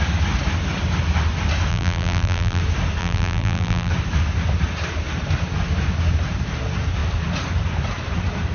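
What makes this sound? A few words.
steam locomotive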